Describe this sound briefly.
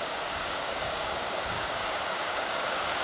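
Freight train of tank wagons rolling past, a steady rumble of wheels on rail that builds up, holds.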